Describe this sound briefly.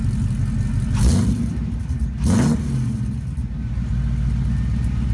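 LS V8 in a 1987 Chevy K10 idling just after starting, heard through Schoenfeld long-tube headers, Magnaflow straight-through mufflers and stainless true dual exhaust.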